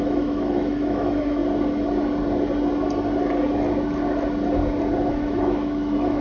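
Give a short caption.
Computer cooling fan whirring steadily with a constant hum while the machine renders, with a few faint mouse clicks.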